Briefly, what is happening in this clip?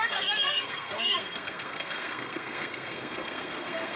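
Busy market crowd chatter.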